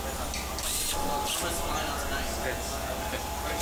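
Factory-floor machinery: a steady hum with a few constant tones, and a short hiss of air about a second in, from a pneumatic filling station for liquid-cooler radiators. Voices are faint in the background.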